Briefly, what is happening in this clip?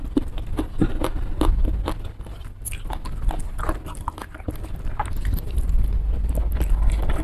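Close-miked eating: wet chewing with frequent crisp, irregular crunches as a person bites and chews raw green petai and young jengkol beans with rice and boiled fish.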